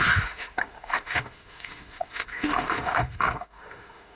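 Handling noise as a plastic threaded adapter is screwed by hand onto a brass flush push valve lying on bubble wrap: irregular crinkles of the bubble wrap and small clicks of the fittings, stopping shortly before the end.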